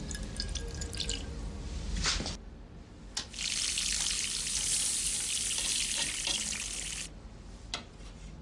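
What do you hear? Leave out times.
Kitchen cooking sounds.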